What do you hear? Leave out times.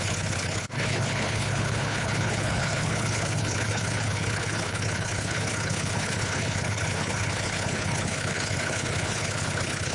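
Daihatsu Taft engine idling steadily, heard close up in the open engine bay.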